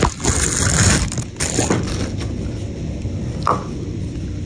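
Plastic Ninja blender cups and a lid being handled: plastic wrap rustles, with small knocks in the first second and a half, then one sharp plastic knock about three and a half seconds in.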